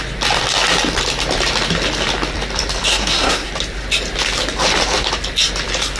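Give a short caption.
Crisp potato sticks being chewed close up, a dense run of irregular crackly crunches.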